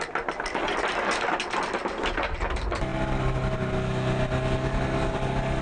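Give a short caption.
Rushing wind and water noise.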